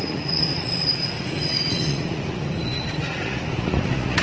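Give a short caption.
Plastic body panel of a Yamaha NMAX scooter being pressed back into place by hand, giving several sharp clicks as it seats, over a steady low rumble.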